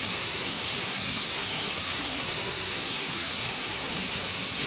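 Steady rainfall, an even hiss with no single drops or other events standing out.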